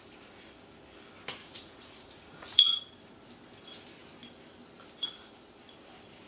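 Freehand (5A) yo-yo play with a Magic YoYo Z01 Focus bi-metal yo-yo and a dice counterweight: a few light clicks of string and counterweight, and one sharp metallic clink about three seconds in that rings briefly.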